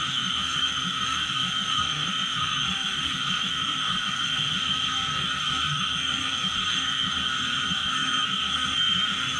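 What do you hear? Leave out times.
CNC milling machine spindle running with a steady high whine while an end mill cuts a Delrin (acetal) block, with no pauses or changes in pitch.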